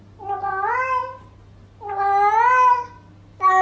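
A domestic cat meowing three times, each meow long and drawn out and about a second apart, with the pitch rising and then falling.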